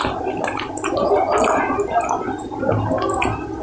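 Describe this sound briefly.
Fingers tearing a piece of paneer paratha and scooping up corn palak curry with it.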